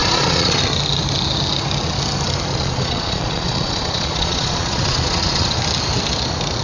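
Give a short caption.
Accurate 400 RC helicopter flying, its motor and rotor giving a steady high-pitched whine with several tones. It swells and fades in level as the helicopter moves about and grows fainter overall as it flies higher. The helicopter is running with an abnormal noise and vibration left from a crash.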